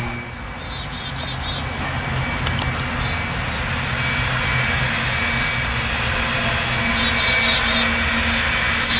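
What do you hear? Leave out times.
Steady distant traffic noise.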